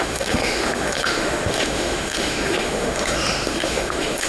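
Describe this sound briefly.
A person eating rice by hand: chewing and wet mouth clicks, with fingers squishing rice on a banana leaf, as irregular small clicks throughout.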